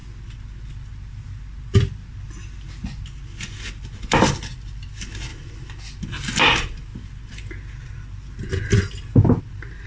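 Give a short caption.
Kitchen knife cutting unpeeled green apples into chunks.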